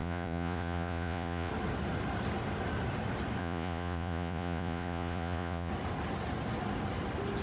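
Tobu 50090-series electric train heard from inside the car while running: a steady rumble of wheels on rail and car noise.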